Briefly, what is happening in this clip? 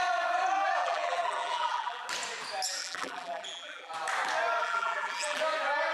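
Indoor volleyball play in a large gym: sharp slaps of hands on the ball and the ball striking the hardwood floor, ringing in the hall, among players' loud calls and shouts.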